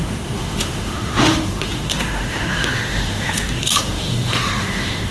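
Eating by hand: fingers mixing rice with okra fry and dal on a steel plate, then a mouthful taken and chewed. A few short wet clicks and smacks come through, the sharpest about four seconds in.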